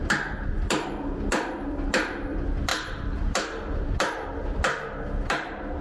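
Heavy metal-on-metal hammer blows in a steady rhythm, about ten strikes roughly two-thirds of a second apart, each leaving a short ringing tail.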